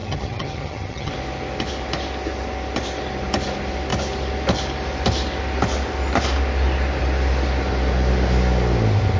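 Heavy diesel truck engine working out of sight, a low drone that grows louder and then drops in pitch about eight and a half seconds in. A run of sharp knocks and clanks comes between about two and a half and six and a half seconds in.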